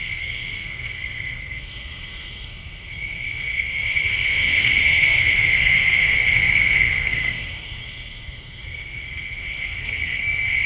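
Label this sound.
insects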